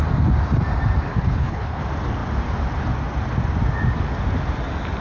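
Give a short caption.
Outdoor city ambience: steady road traffic noise.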